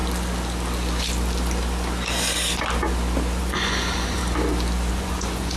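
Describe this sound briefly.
King crab leg shell being broken apart by hand.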